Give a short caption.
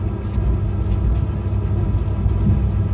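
Steady low rumble of a diesel train running, heard inside the passenger carriage.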